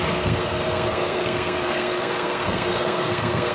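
Steady hum of electric machine-shop machinery running, with one sharp metallic click just after the start.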